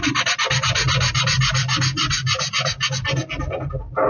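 Felt-tip marker scribbling on paper: quick, even back-and-forth colouring strokes, several a second, stopping just before the end.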